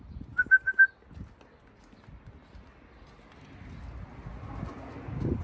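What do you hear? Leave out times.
A person whistling to call a racing pigeon down off a roof and into the loft.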